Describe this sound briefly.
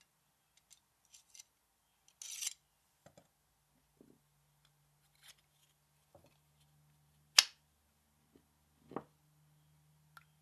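Steel and hardwood knife parts clicking and knocking together as a stiletto's blade, steel crossguard, purple hardwood handle block and steel pommel are fitted by hand.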